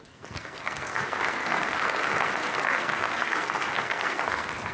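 Audience applauding. The clapping builds up over about the first second, holds, and dies away near the end.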